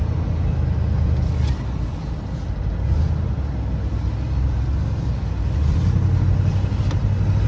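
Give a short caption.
1987 Ford Bronco's 302 Windsor V8 running through a homemade twin exhaust while driving, a steady low drone heard from inside the cab. It swells and eases off a few times.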